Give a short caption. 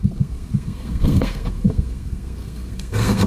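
Chef's knife trimming the skin off a broccoli stalk on a plastic cutting board.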